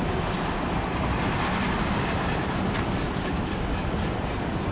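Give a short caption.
Downtown street ambience: a steady low rumble of traffic.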